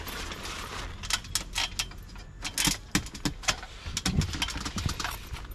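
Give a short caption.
Rustling and handling of a rooftop tent's canvas as a window flap is rolled up to be tied.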